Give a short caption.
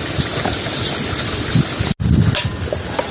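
Kitchen utensils knocking and clinking, a dozen or so sharp strikes at irregular intervals over a steady hiss.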